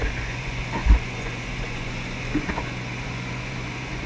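Light single-engine propeller airplane's engine and propeller heard from inside the cabin in cruise: a steady drone, with a couple of soft knocks about a second and two and a half seconds in.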